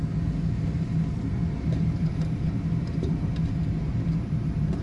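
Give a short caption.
Steady low machine hum with scattered light clicks and rattles of hand tools and wiring being worked in the unit's control panel.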